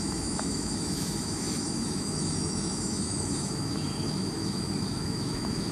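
Steady high-pitched insect trill over a low background hum.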